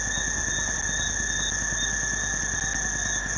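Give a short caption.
Night insect chorus.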